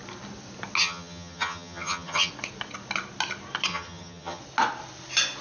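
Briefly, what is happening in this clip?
A spoon scraping and clinking against a non-stick kadai as dabeli masala powder is tipped into hot oil and stirred in.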